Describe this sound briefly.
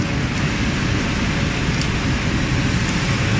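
Steady machine-room noise of cooling fans and air conditioning: an even whir with a low hum and a faint steady tone, with a few faint, scattered ticks.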